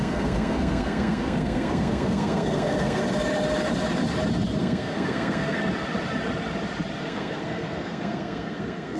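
New York City subway train running past on the track, its rumble easing off and fading over the second half as it moves away. Faint squealing tones from the wheels come through in the middle, and there is a brief hiss near the end.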